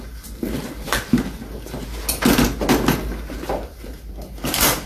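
A few scattered sharp clicks and rustles over quiet room tone, with a small cluster in the middle and the loudest click near the end.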